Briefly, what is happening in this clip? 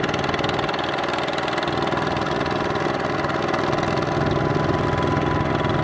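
Single-cylinder diesel engines of Kubota RT155 walking tractors (power tillers) running steadily under load while they plough flooded paddy mud.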